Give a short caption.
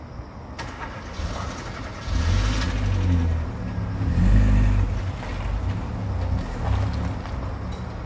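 Low rumble of a motor vehicle passing.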